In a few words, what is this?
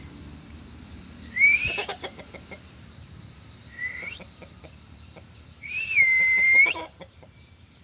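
rooster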